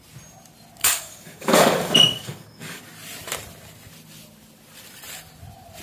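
Banana leaf rustling and crackling as it is handled and spread flat on a wooden chopping block: a sharp rustle about a second in, a louder crackly stretch just after, then faint rustles as it is smoothed down.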